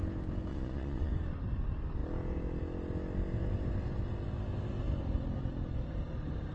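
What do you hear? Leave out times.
KTM 350 EXC-F dirt bike's single-cylinder four-stroke engine running under way, its revs climbing and easing off several times, over a constant low rumble.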